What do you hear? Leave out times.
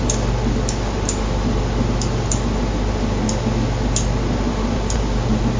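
Room tone of a desktop recording: a steady low hum and hiss.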